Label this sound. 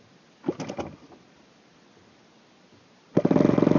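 model aircraft engine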